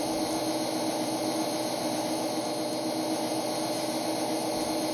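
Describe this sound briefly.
Simulated diesel locomotive engine sound from a Kato Sound Box for an N-scale Metra MP36PH model: a steady engine drone with a couple of held tones.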